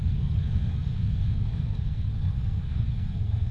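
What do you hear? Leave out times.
Car cruising on a paved highway, heard from inside the cabin: a steady low rumble of road and engine noise.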